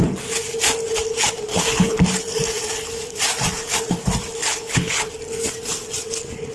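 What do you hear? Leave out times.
Plastic cling wrap crinkling and rustling as hands press it over a ball of dough in a plastic tub, with a few sharper handling knocks. A steady hum runs underneath.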